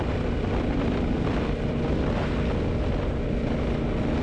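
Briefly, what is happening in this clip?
Yamaha MT-07's 689 cc parallel-twin engine running at a steady cruise, mixed with a heavy rush of wind on the microphone.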